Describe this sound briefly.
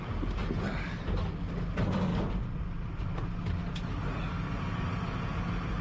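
Vehicle engine running steadily, heard from inside the cabin, with a few short knocks and rattles over it.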